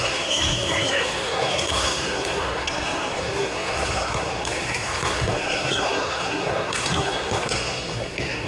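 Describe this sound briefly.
Badminton rally sounds in a large indoor hall: sharp smacks of rackets striking the shuttlecock, short high shoe squeaks on the court floor, and a background of players' voices.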